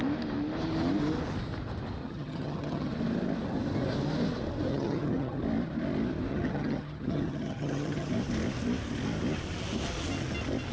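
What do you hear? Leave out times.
Enduro motorcycle engine revving hard and easing off again and again as the bike is ridden through a muddy, rocky race course, loud throughout.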